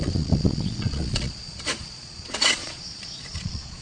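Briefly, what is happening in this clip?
Steady high-pitched insect drone.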